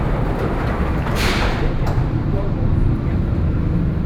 Yangpu District, Shanghai - Line 8 (Shanghai Metro)
from Huangxing Park Station to Middle Yanji Road Station, Binaural recording, Zoom H6+ Soundman OKM II